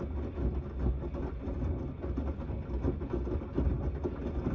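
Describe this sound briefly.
Gorenje WNEI front-loading washing machine tumbling its drum in the main wash of a 90 °C cotton cycle: the motor runs steadily while wet laundry and sudsy water slosh and fall inside the drum.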